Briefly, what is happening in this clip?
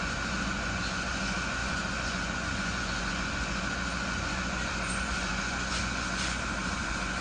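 Steady mechanical hum with a low rumble and a thin high whine on top, unchanging.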